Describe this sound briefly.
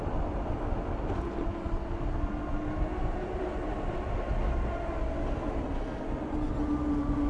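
2023 Jasion EB7 2.0 e-bike riding along: steady wind rumble on the microphone with a faint hum from the bike that drifts up and down with its speed.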